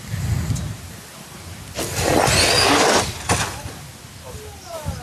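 RC drag cars launching down the strip: about one and a half seconds in, a brief rush of motor whine and tyre noise lasts about a second and a half. It grows loudest just before it cuts off.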